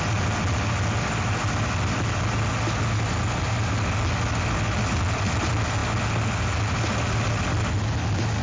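Diesel engine of a Mercedes-Benz LO-812 bus running steadily as the bus drives along, heard from inside the cabin as a loud, even low drone with road noise.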